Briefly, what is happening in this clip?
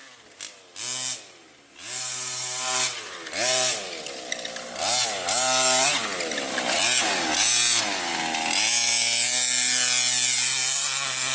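Small two-stroke engine of a 1/5-scale MCD radio-controlled off-road buggy, revved up and down over and over as it drives over rough dirt. Its pitch rises and falls with the throttle, with short dips whenever the throttle is let off.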